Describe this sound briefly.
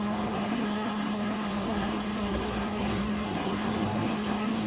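Steady low hum over a faint hiss: room tone.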